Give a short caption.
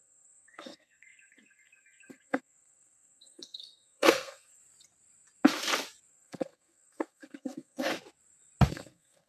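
Egrek, a long-poled oil palm harvesting sickle, working at a palm: scattered sharp knocks and thumps as the blade strikes, with two spells of rustling leaves. A few bird chirps, and a thin steady high tone throughout.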